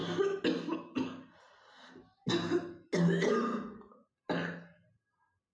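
A woman coughing into her fist in a fit: a quick run of coughs, then two more, then a last one about four and a half seconds in. It is a real cough with phlegm.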